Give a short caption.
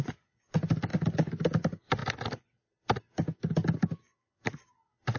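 Computer keyboard typing in several quick bursts of loud keystrokes, with short pauses between the bursts.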